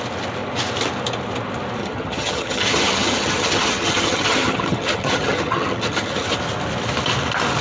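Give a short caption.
Bubble wrap and a plastic bag crinkling and rustling as a bundle of HO-scale model railroad track sections is unwrapped by hand.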